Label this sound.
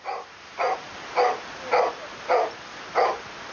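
dog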